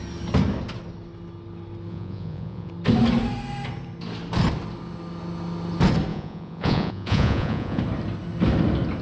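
Hydraulic Appleton Steel hoof-trimming crush working: a steady hum from its hydraulic power unit, with several sharp knocks as its steel gates and bars move and close.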